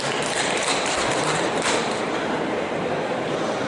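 Audience applauding, a steady dense patter of many hands clapping.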